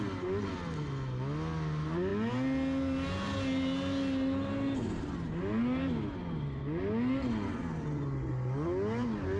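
Snowmobile engine revving up and down again and again as the throttle is worked, held high for a couple of seconds near the middle and then swinging up and down about once a second.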